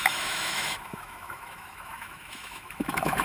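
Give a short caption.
Scuba diver breathing through a regulator underwater: a short hiss of inhalation.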